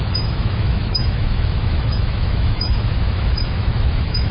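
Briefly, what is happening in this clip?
Steady low hum and hiss of a night-vision security camera's microphone.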